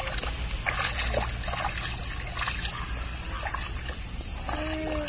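Muddy water splashing and trickling as a flat board is dragged by rope through a flooded rice plot, over a steady high drone of crickets. Near the end comes a short animal call.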